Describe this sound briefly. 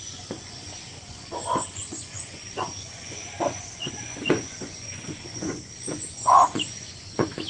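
A dog eating from a plastic bowl: irregular short chewing clicks and knocks, over a steady high trill of crickets.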